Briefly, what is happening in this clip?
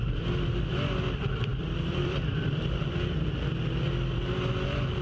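Dirt-track race car's engine heard from inside the cockpit at racing speed, loud and steady.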